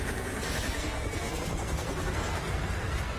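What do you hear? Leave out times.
Live concert arena intro.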